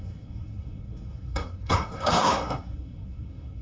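A kitchen drawer sliding open with a short rattle, just after two sharp clicks about halfway through.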